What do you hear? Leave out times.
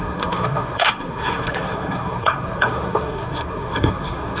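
Scattered light clicks, taps and knocks of metal parts being handled as a truck engine's timing gear cover and new front main seal are lined up on a shop press bed.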